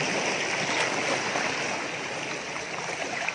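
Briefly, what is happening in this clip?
Small sea waves washing and splashing against a rocky shore, a steady rush of water that swells louder a couple of times.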